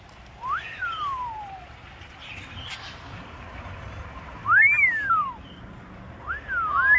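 Clear whistles, each swooping up in pitch and then falling away: four of them, the last two overlapping.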